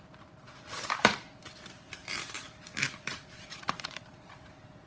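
Handling noise as a small FPV quadcopter is lifted out of its foam-lined cardboard box: rustling with a few sharp clicks and knocks, the loudest about a second in and others near three and four seconds in.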